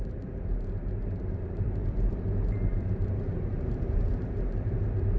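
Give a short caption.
Steady low rumble of a car driving along an open road at speed: engine and tyre noise.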